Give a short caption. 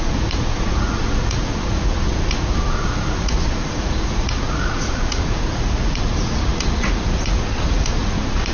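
Axicom DPDT signal relay clicking as it switches between two LED circuits.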